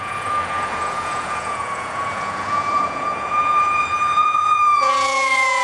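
Fire engine siren held at a high, nearly steady pitch, then beginning to slide down in pitch near the end as a loud horn blasts over it. Road traffic noise underneath.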